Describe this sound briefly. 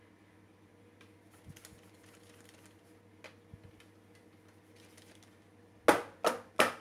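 Square metal baking tin full of cake batter rapped and shaken against the counter to knock air bubbles out.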